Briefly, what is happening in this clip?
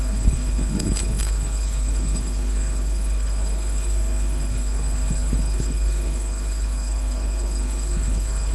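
Steady low electrical hum.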